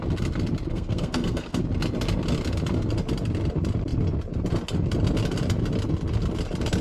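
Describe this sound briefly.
Stainless stovetop coffee percolator perking on an electric range.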